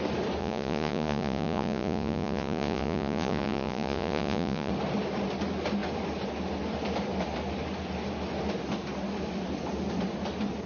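Railway carriage in motion, heard from inside: a steady low rumble of the wheels on the track, with a few faint clicks.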